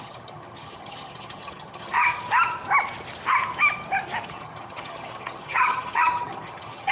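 A dog barking in short, high-pitched yaps, about ten in all. There is a quick run of barks starting about two seconds in, then two more, and one near the end.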